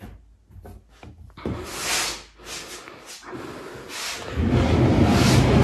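A large chipboard panel being handled and shifted: a few light knocks, then rubbing and scraping that grows louder and stays up for the last couple of seconds.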